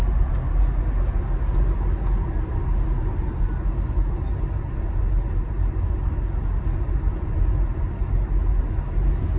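Steady low road rumble and tyre noise heard inside the cabin of a Tesla electric car driving at city-road speed, with no engine sound.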